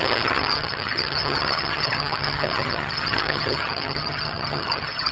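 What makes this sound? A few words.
running water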